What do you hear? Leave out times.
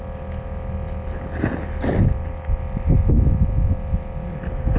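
Irregular low thumps and knocks from boots and handling on the ice close to the microphone, over a steady hum.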